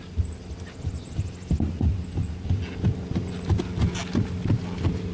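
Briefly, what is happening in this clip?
Hoofbeats of a ridden horse on grass.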